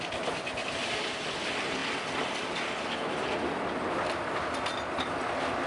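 Steam-powered sawmill running: a steady mechanical noise with scattered sharp clicks and knocks, more of them in the second half.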